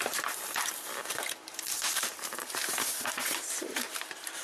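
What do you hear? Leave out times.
Paper wrapping and a plastic bottle crinkling and crackling as they are handled and a craft knife picks at clear tape, in irregular crackles with sharp clicks.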